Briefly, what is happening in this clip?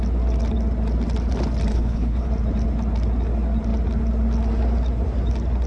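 Replica World War II jeep's engine running steadily on the move, with heavy low wind rumble on the microphone and light rattles from the open body.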